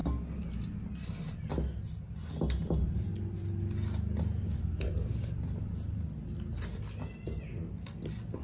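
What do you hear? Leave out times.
Wet eating sounds: fingers squashing and mixing rice against metal plates, with chewing and mouth clicks as short sharp ticks throughout.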